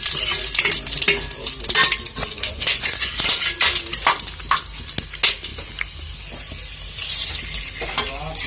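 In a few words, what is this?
frying spices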